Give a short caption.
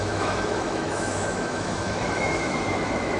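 Subway train running on the rails, a steady rumble with wheels squealing in long high tones, one of which slowly falls in pitch.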